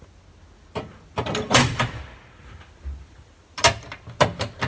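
Hinged metal cover of a breaker panel being handled: a series of sharp metallic clicks and knocks, loudest about two seconds in, with a few more clicks near the end.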